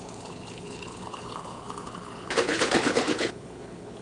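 Water poured from a glass kettle into a ceramic mug, a faint thin trickle. About two seconds in, a louder second of rapid crackling.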